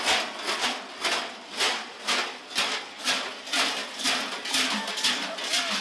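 Large bells worn on the waists of fur-costumed Klaubauf figures clanging in a steady rhythm, about two strokes a second, as the wearers move.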